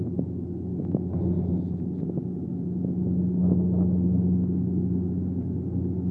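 Cabin noise of a small high-wing propeller plane climbing after takeoff: a steady engine and propeller drone with a low hum, and a few light clicks.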